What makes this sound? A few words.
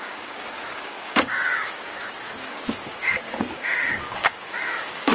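crow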